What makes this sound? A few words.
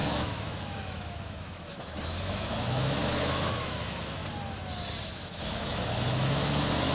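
truck engine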